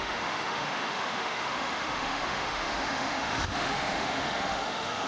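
Two hair dryers running together, a steady blowing rush with a faint motor hum. One brief knock about three and a half seconds in.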